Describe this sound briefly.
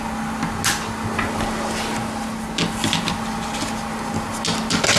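Sharp plastic clicks and snaps as a Samsung Galaxy A40's plastic mid-frame is pressed down and its clips snap into place.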